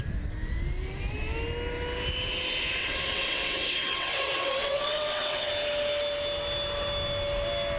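Electric ducted fan of a Jet Arrows Vampire model jet (Wemotec Midifan driven by a Mega brushless motor) whining at takeoff power. Its pitch rises over the first couple of seconds as the throttle comes up on the takeoff roll, then holds a steady high whine as the model lifts off and climbs away.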